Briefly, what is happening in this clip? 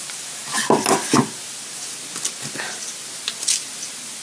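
Hard plastic paper craft punch being handled and turned over on a craft mat.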